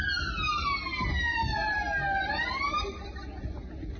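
Police siren wailing: its pitch falls slowly for about two and a half seconds, rises again briefly, and cuts off about three seconds in.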